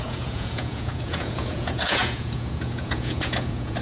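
Screwdriver working screws out of a laser printer's sheet-metal side frame: scattered light metal clicks and ticks, with one sharper click about two seconds in.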